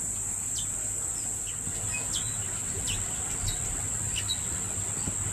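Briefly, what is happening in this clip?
Steady high-pitched insect buzz.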